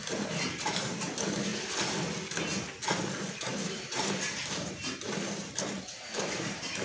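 Cow being milked by hand, milk squirting in quick rhythmic streams into a metal bucket of frothy milk.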